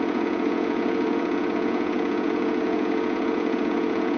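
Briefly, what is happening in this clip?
A small machine running steadily, an unchanging mechanical whirr with a constant hum.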